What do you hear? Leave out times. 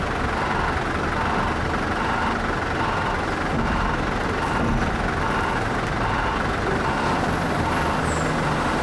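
Volvo L260 wheel loader's diesel engine running as it pulls away after dumping crushed stone into a truck trailer.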